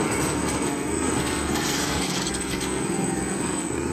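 Volvo 290 crawler excavator's diesel engine running steadily, with its control solenoid working again so the machine responds. The low hum drops for a couple of seconds in the middle, then returns.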